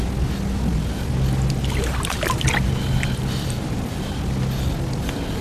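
Shallow seawater swishing and splashing around a hand and arm moving through it, with a few sharp splashes about two seconds in, over a low steady hum.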